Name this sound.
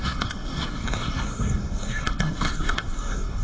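outdoor ambience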